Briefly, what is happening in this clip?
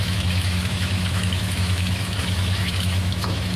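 Clams stir-frying in a carbon-steel wok, sizzling in their sauce as a metal ladle stirs and scrapes them, with scattered clinks of the ladle against the pan, over a steady loud low hum.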